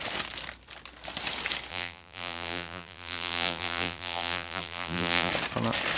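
Clear plastic packaging bag crinkling and rustling as it is handled around a tool being lifted out of a box, growing louder near the end.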